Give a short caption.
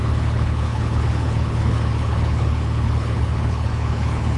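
Piper Dakota's six-cylinder Lycoming O-540 piston engine and propeller running steadily in flight, a low even drone heard from inside the cabin.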